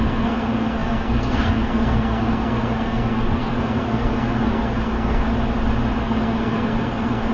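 Steady mechanical hum with a constant low tone, from a machine running in the workshop.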